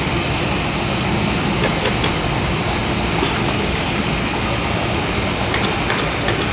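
Steady outdoor background noise, an even hiss with a low rumble under it, and a few faint clicks.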